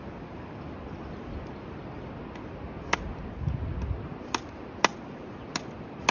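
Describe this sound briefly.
Sharp snaps of dry twigs being cut with a blade, six of them at uneven intervals.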